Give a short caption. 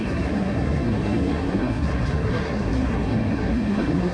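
BNSF diesel-led freight train passing a grade crossing.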